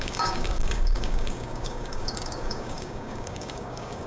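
A hand squeezing and crumbling a handful of plain white gym chalk mixed with baby powder, giving a dense crackling crunch of many small clicks. There is a dull thump about a second in.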